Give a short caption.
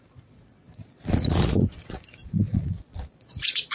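House sparrows giving short high chirps.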